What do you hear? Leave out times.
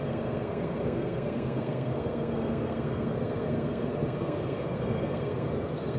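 Lockheed L-1011 TriStar's auxiliary power unit running with a steady high whine, over the lower drone of the pushback tug's engine.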